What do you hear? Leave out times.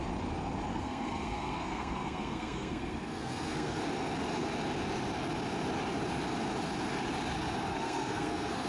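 Boeing 737-500's CFM56 turbofan engines running at taxi power as the jet rolls past close by: a steady rush with a whining tone.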